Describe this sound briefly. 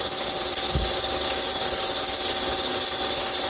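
Film projector running: a steady, rapid mechanical clatter from the shutter and claw, with a constant whine.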